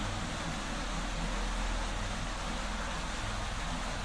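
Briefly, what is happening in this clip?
Water pouring off an artificial rock waterfall and splashing down in a steady, even rush.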